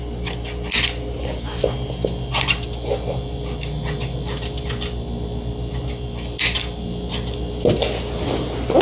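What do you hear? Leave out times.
Scissors snipping irregularly through net fabric, trimming the excess net level with the edge of a taffeta circle skirt.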